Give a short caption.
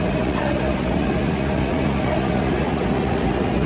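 Seoul Subway Line 2 electric train heard from inside the car as it pulls out of a station and gathers speed: a steady rumble of wheels on rail under a faint motor whine that slowly rises in pitch.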